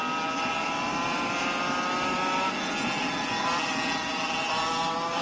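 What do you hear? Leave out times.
Modified Goped's small two-stroke engine at high revs under way, its pitch climbing as it accelerates.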